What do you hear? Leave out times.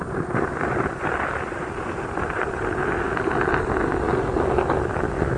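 Fingernails scratching on the cloth cover of a hardcover book held right against a binaural microphone: a close, dense, steady crackling.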